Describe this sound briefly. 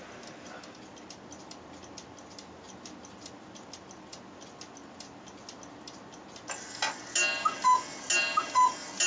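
Cuckoo clock movement ticking steadily.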